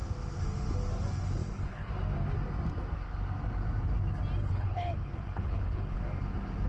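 Parasail boat's engine running with a steady low rumble, with faint voices over it; a high hiss stops about one and a half seconds in.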